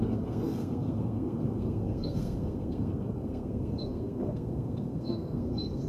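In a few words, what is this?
bird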